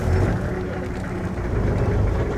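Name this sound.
vehicle engine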